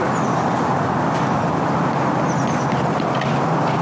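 A pole vaulter's run-up: a few sharp footfalls on the rubber track growing through the second half, with a louder knock near the end as the pole is planted, over a steady outdoor noise bed.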